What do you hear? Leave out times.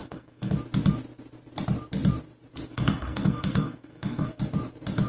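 Plastic keypad buttons of a Philips Xenium E218 feature phone being pressed in quick runs, each press a soft click, many with a short high key beep.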